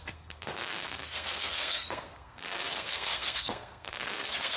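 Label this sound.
firework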